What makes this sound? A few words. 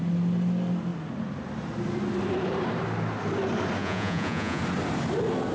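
car engine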